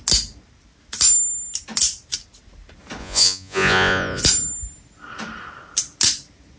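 Folding knife with a magnetic detent and magnetic 'hockey puck' lock being flicked open and closed again and again: sharp metallic clicks, mostly in quick pairs, a few followed by a brief high ring, as the magnets snap the blade open and shut.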